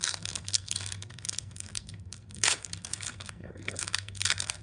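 Foil wrapper of a 2020 Panini Prestige football card pack crinkling and tearing as it is pulled open by hand, in quick irregular crackles, loudest about two and a half seconds in.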